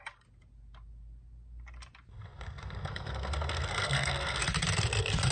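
Die-cast toy ambulance rolling down a slope on a wooden surface, its small wheels rattling louder and louder for about three seconds. It stops abruptly near the end after a couple of sharp clacks.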